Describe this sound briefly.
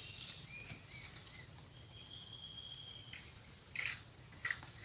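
Steady high-pitched chorus of insects, several shrill bands held without a break. A few faint rustles and knocks come through it.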